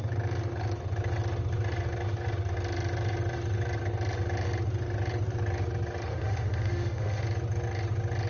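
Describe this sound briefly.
High-pressure car-wash washer running: its electric motor and plunger pump hum steadily at one even pitch, with light ticking over the top.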